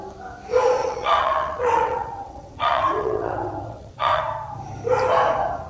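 Capuchin monkeys making soft, breathy whimpering calls, a short one repeated roughly every half second to second, each falling slightly in pitch.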